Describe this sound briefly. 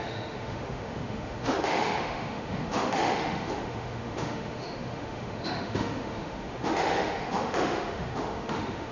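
Squash rally.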